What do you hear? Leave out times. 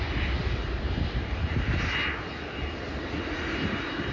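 The turbofan engines of a Cessna 560XL Citation XLS business jet running as it rolls along the runway: a steady low rumble with a faint high whine.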